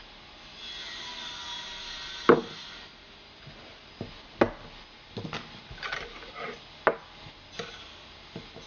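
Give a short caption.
Serving utensils tapping, clinking and scraping on a ceramic plate as food is served onto it, in scattered sharp clicks and taps. Between the taps there are stretches of steady hiss.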